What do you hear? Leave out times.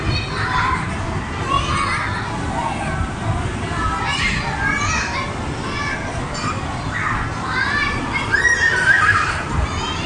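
Many children's voices at once: a continuous hubbub of children playing and calling out.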